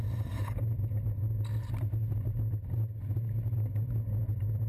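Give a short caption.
Steady low rumble of wind and road vibration picked up by a handlebar-mounted GoPro Hero 2 as a bicycle rolls over wet city pavement.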